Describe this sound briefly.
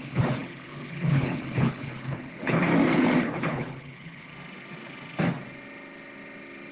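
Semi-manual hydraulic concrete block and paving block machine at work: the electric motor and hydraulic pump give a steady hum, with repeated knocks and clatter of wooden pallets and the steel mould as the levers are worked.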